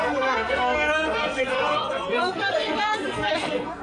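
Several people's voices talking over one another, loud enough that no single speaker stands out.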